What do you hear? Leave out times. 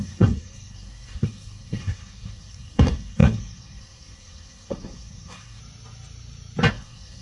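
A series of about nine irregular sharp knocks.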